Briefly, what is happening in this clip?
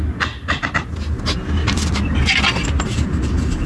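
A hammer lightly tapping a wooden fence post seated in a metal post anchor: scattered single knocks.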